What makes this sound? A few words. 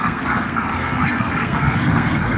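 duck flock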